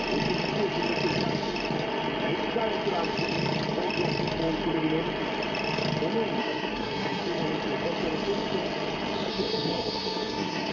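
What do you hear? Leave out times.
Shortwave radio reception from a one-tube 6J1 SDR receiver running on about 3 V, with modest results: steady static hiss with several steady whistling tones.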